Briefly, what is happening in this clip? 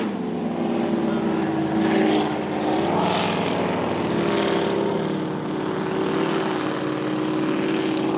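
Engines of offshore performance powerboats running hard at speed over rough water, over a steady rush of spray.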